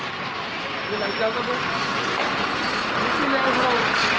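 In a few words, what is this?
traffic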